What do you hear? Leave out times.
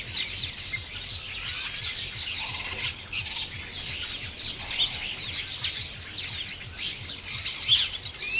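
Garden birds singing, a dense chorus of overlapping chirps and trills from several birds, over a faint low rumble.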